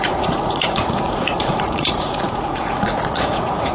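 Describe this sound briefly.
A Bichon Frise eating from a ceramic plate and licking it clean: wet chewing and lapping with scattered small clicks.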